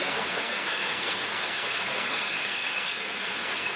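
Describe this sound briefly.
Train rolling past with its steel wheels squealing on the rails.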